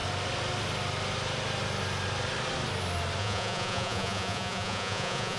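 Off-road 4x4's engine running hard at steady revs while it churns through deep mud, its front wheel spinning and throwing mud.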